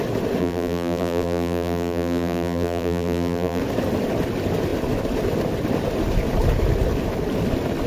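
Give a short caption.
Stream water cascading over boulders close by, a steady splashing rush with no let-up.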